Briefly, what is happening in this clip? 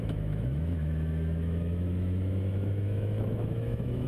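Motorcycle engine running under way, with wind rushing past the microphone.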